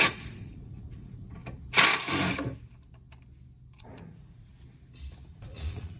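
Cordless power tool spinning out the screws that hold a plastic cover under the truck, in two bursts: a short one at the start and a longer one about two seconds in.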